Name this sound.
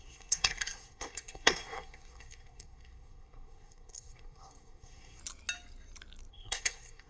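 cutlery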